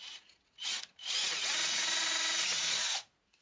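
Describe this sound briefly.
Cordless drill boring a hole through a small wooden strip: a few short bursts of the motor.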